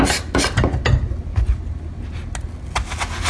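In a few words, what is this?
kitchen knife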